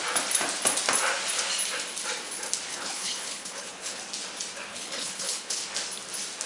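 Siberian huskies whining at a homecoming greeting, with many short clicks of claws on a tile floor as they move about.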